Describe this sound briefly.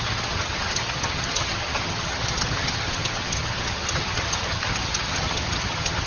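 Steady rain falling, with scattered sharp ticks and pops throughout.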